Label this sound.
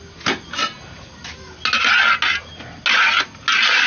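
ladle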